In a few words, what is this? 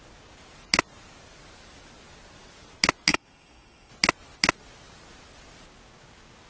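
mouse click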